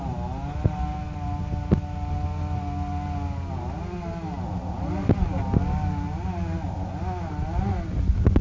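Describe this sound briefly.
Chainsaw running steadily while cutting, its engine pitch rising and falling with the load. A few sharp knocks come through.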